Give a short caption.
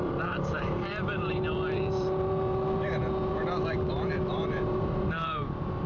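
Lexus LFA's 4.8-litre V10 heard from inside the cabin, pulling through the gears. Its pitch climbs under throttle and drops back sharply at a few upshifts, with steadier cruising between.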